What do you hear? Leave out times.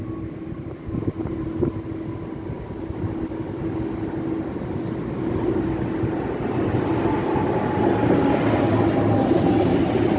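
Electric multiple unit train moving past close by, its wheels rumbling on the rails.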